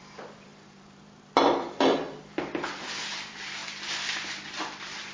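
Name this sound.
soil mixing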